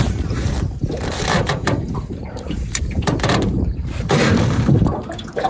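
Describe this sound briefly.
Water sloshing against a small fishing boat, with two louder swells of noise and scattered clicks and rustles as a baitcasting rod and reel are handled and cast.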